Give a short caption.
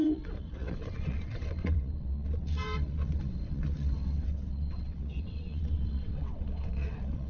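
Steady road and engine rumble inside a car cabin in heavy traffic.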